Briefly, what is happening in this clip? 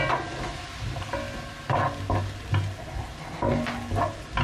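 Diced onions sizzling in a nonstick frying pan as they caramelise.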